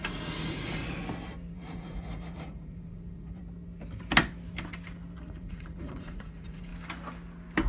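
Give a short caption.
Fletcher mat cutter being worked by hand.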